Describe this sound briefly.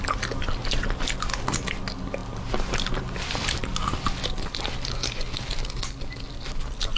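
Close-miked biting and chewing of spiced crab claws: shell crunching and cracking between the teeth with wet chewing, in irregular sharp cracks.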